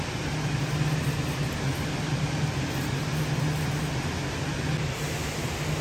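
Steady mechanical hum with an even rushing noise, like a running fan or ventilation unit.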